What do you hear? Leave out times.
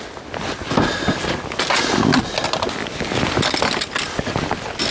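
Gear being unloaded from a kayak: scattered knocks and thunks against the hull and the rustle of dry bags being pulled out and set down on rock.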